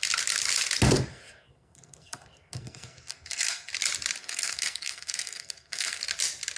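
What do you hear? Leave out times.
Plastic Square-1 puzzle being turned very fast in speedsolves: bursts of rapid clicking and rattling as its layers twist and slice.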